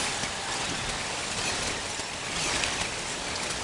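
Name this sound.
wind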